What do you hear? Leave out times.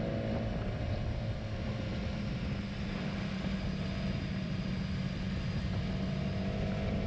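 Motorcycle engine running at cruising speed, heard from on the bike, with wind buffeting the microphone. The engine note steps up and down a few times as the speed changes.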